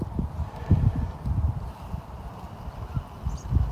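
Soft, irregular low thumps and rustling from hands working a pressure-gauge soil penetrometer as it is pushed into the ground, the strongest about a second in and near the end.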